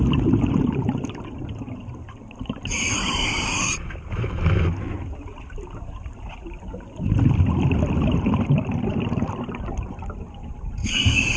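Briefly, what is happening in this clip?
Scuba diver breathing through a regulator.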